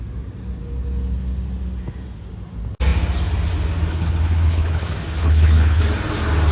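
A low steady hum, then, after an abrupt cut about two and a half seconds in, louder steady outdoor background noise with a deep rumble and a hiss.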